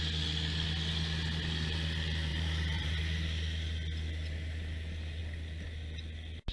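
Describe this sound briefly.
John Deere 6920 tractor's six-cylinder diesel engine running steadily as the tractor pulls a plough past, easing off slightly as it moves away.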